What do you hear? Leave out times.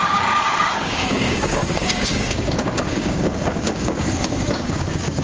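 GWR 42xx class 2-8-0T steam locomotive No. 4247 passing slowly at close range.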